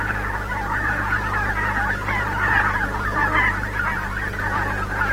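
A penguin colony's dense chorus of many overlapping honking calls, with a steady low hum underneath.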